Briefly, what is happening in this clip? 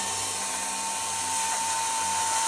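Chainsaws cutting through a wooden beam: a Milwaukee cordless electric chainsaw and a Stihl chainsaw running at once.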